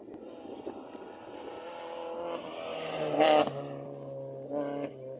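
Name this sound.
rally car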